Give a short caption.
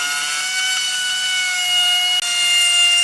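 Power tool cutting wood, with a steady whine that sags a little in pitch under load.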